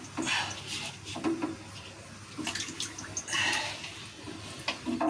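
Water in a tank splashing and dripping faintly as the ball float of a float valve is moved in and out of it, with a few light knocks. A short whine-like sound comes near the end.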